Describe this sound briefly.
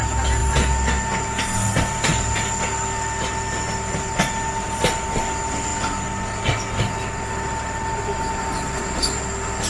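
Passenger train running through hill country, heard from one of its coaches.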